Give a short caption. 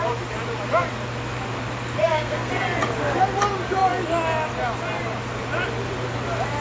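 Indistinct voices at a football game: scattered talk and calls from people around the field.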